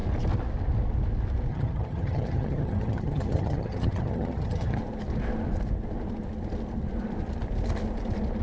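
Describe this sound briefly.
Mountain bike rolling fast down loose, rocky dirt singletrack: a steady rumble of wind on the microphone and tyre noise, with frequent clicks and rattles from stones and the bike.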